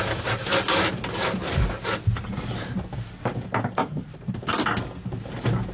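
Irregular knocks, clicks and scraping as someone works by hand in a cramped boat locker at the nuts on the deck bolts from below, over a steady low hum.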